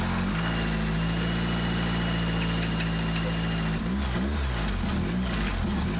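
Ford Model A coupe's engine idling steadily just after being started. About four seconds in, its note begins to rise and fall.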